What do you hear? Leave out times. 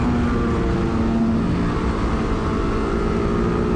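Sport motorcycle's inline-four engine heard from the rider's seat, running at mid-to-high revs through a run of bends, its pitch rising and falling with the throttle several times. Low wind rush is on the microphone throughout.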